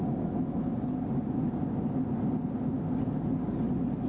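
Airliner cabin noise in flight: a steady, even rushing drone from the engines and air flow.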